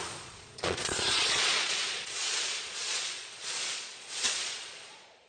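Indoor stage pyrotechnics. The steady hiss of a spark fountain stops with a sharp bang, then a string of hissing bursts about every half second follows as a shower of sparks rains down. One last sharp bang about four and a half seconds in, then the sound dies away.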